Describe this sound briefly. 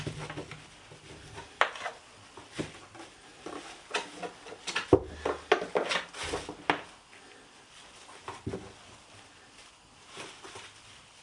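A knife scraping along a whole river fish, resting on a plastic bag, in quick rasping strokes. Later come scattered clicks and crinkling as the fish and a length of wire are handled.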